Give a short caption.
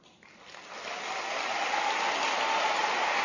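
Large audience applauding.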